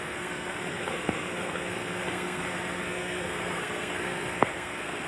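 Steady hiss and low hum of an early-1930s film soundtrack, with one faint click about four and a half seconds in.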